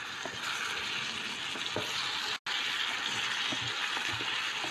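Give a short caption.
Vegetables and textured vegetable protein sizzling in a small electric skillet as they are stir-fried with a plastic spatula, with light scrapes and taps of the spatula against the pan.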